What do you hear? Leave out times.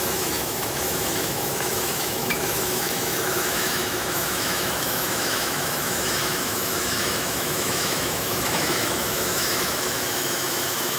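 Empty PET bottle OPP labeling machine running: a steady mechanical hum and hiss from the conveyor, feed screw and star wheels.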